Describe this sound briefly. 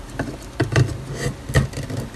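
Scattered plastic clicks and light knocks of cable connectors being plugged into an Antminer control board.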